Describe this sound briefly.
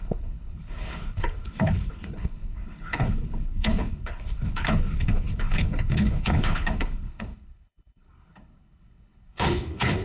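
Irregular metal clicks and clanks of a torque wrench, socket and pry bar working on a Can-Am Maverick X3's primary clutch bolt as it is torqued to about 90 foot-pounds.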